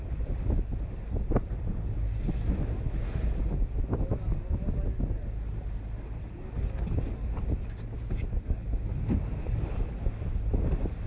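Wind buffeting the microphone and water slapping and splashing against the hull of a sport-fishing boat trolling slowly through choppy seas, in short irregular splashes over a constant low rumble.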